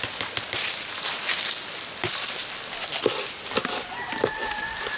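A heavy cleaver chopping tomatoes and peppers on a wooden board: lighter taps, then sharp knocks about a second apart. A hen gives one drawn-out call between the chops, just past the middle.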